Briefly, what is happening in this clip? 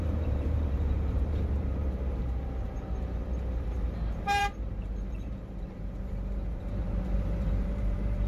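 A heavy vehicle's engine running steadily, heard from inside the cab.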